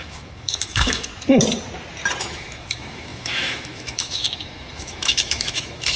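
Small steel hand tools, a pocket screwdriver and a seal pick, clicking and scraping against the inside of a hydraulic cylinder gland while digging out a stubborn old seal. Faint irregular ticks throughout, with a sharp click about half a second in and a short falling squeak just after it.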